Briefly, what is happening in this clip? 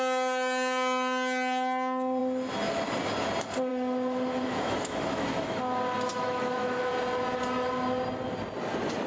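Norfolk Southern diesel freight train approaching and passing, its lead locomotive's air horn sounding two long blasts, a short one and a final long one, the standard signal for a grade crossing. Under and after the horn, the locomotives' engines and the hopper cars' wheels rumble and clack on the rails.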